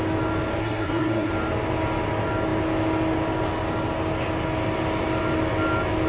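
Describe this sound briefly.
Engine and drive of a BelAZ-75710 ultra-class mining dump truck running steadily: a loud, constant hum of unchanging pitch over a rough rumble.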